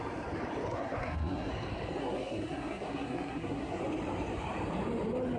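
Indistinct hubbub of many voices and echoing noise in a large crowded hall, with a brief low thump about one and a half seconds in.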